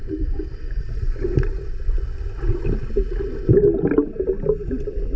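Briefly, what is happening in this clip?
Splashing at the sea surface.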